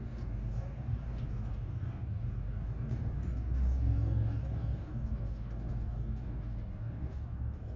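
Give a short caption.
Low-floor city bus driving, heard from inside its cabin.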